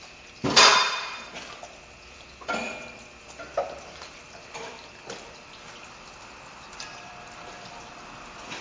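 Metal hand tools clanking in a car's engine bay. A loud clank about half a second in rings on briefly, followed by several lighter clinks and knocks roughly a second apart.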